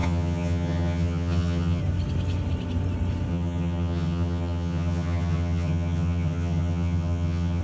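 Steady low hum of running pool equipment machinery, with a single sharp click about a quarter second in.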